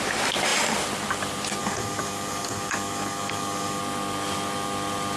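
A 1947 Astor Mickey valve radio starting to come alive from its speaker as its supply voltage is brought up: a rush of static with a few sharp crackles, the loudest about one and a half seconds in, then a faint steady hum. It is a sign that the set is beginning to work.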